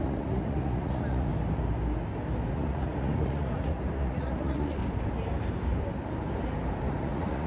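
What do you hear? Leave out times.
Busy city street ambience: a steady mix of traffic noise and passers-by talking.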